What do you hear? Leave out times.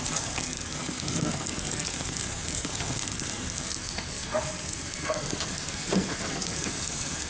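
Wood fire crackling and hissing in a hearth.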